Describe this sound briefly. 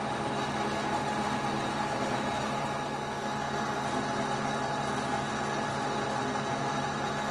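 Metal-cutting bandsaw running steadily as it cuts a steel bar.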